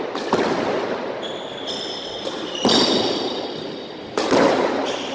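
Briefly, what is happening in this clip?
Squash rally.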